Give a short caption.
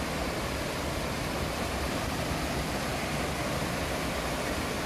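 Small roadside waterfall cascading down, a steady rushing of falling water that holds an even level.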